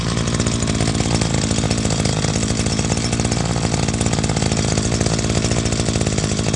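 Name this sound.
brush cutter engine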